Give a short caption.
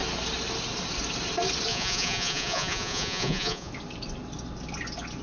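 Kitchen faucet running into a stainless-steel sink as salted young radish greens are rinsed under it by hand, with small splashes and drips.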